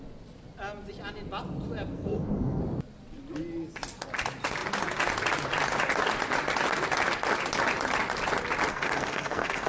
Nürnberg, CRAP 2
Friedrich von Borries opening the CRAP exhibition @ Akademie Galerie.